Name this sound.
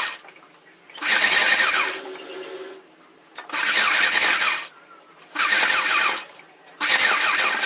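sewing machine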